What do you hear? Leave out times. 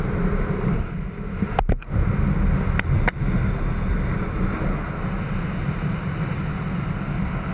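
Wind rushing over the camera's microphone while gliding under an open parachute canopy, a steady deep rush with no engine.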